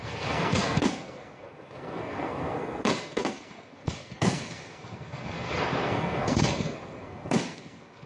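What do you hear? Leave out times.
Aerial fireworks display.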